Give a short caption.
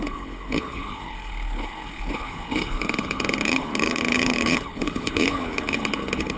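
Dirt bike engines revving.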